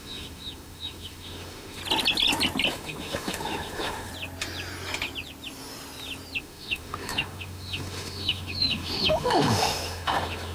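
Nine-day-old chicks peeping continuously, a rapid string of short, high, falling peeps. A burst of rattling knocks about two seconds in is the loudest part.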